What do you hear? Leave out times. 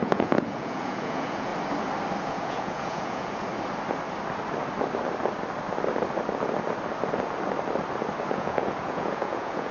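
A fireworks display heard from about 2.5 km away.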